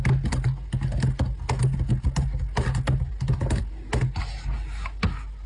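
Fingers typing on a laptop keyboard: a fast, irregular run of key clicks over a low steady hum. The typing stops about a second before the end.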